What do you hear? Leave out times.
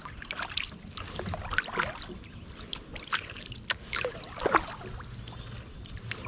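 Kayak paddle dipping and pulling through lake water.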